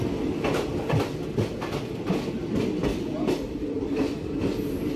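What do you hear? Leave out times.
Train running in an ICF sleeper coach: a steady rumble of the running gear.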